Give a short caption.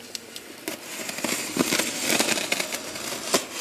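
A folding knife slitting clear packing tape along a cardboard box's seam.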